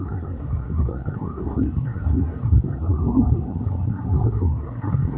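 Car driving along an asphalt road, heard from inside the cabin: a low, uneven rumble of road and wind noise.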